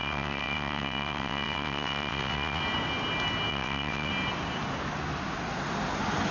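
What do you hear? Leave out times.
Street traffic with two vehicles driving past.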